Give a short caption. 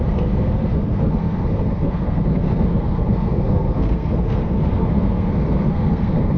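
Wind buffeting the microphone of a bike-mounted camera, with tyre noise from a road bike riding at speed over rough, cracked pavement.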